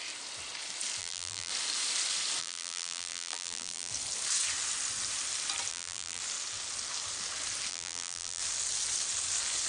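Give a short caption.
Butter and steaks sizzling steadily in a hot cast iron skillet on campfire coals, with a few light clicks of metal tongs against the pan.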